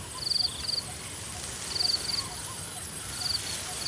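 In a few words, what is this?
cricket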